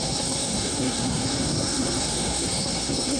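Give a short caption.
8-inch bench grinder running with a wire wheel, a steel knife blade held against the spinning wire brush to clean off rust and scratches: a steady motor drone with rough brushing.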